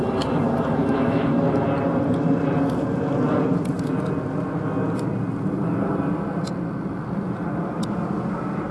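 Jet airliner's turbofan engines heard from the ground as it climbs out overhead after takeoff: a steady rumbling jet roar that slowly fades toward the end.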